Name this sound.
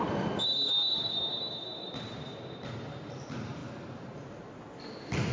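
referee whistle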